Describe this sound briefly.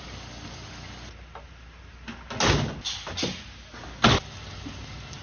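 Rear cargo doors of a Chevrolet van being slammed shut.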